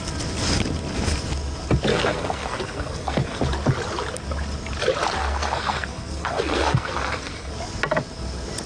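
Wooden paddle pushing through the water beside a small wooden boat: four or five swishing strokes about a second apart, with a few sharp knocks between them.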